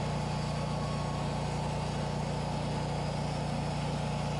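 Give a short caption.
Portable bandsaw sawmill running while it saws boards off a yellow birch cant.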